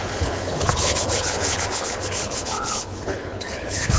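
Arena crowd applauding steadily, a dense patter of many hands clapping.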